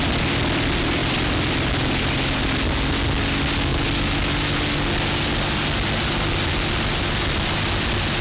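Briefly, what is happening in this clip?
1960 AJS 650 parallel-twin motorcycle engine running on the move.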